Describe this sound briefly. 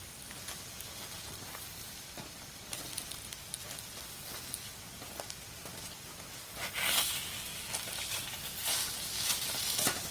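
Takoyaki batter sizzling in the hot cups of a Nichinen electric takoyaki plate, flaring louder a few times as balls are turned. Wooden skewers scrape and click against the plate throughout.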